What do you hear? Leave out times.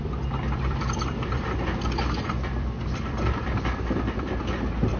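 Komatsu D31PX crawler bulldozer's diesel engine running steadily.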